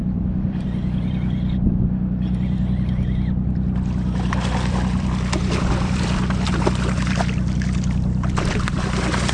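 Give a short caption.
Boat's outboard motor idling with a steady low hum while a fish is fought on rod and reel.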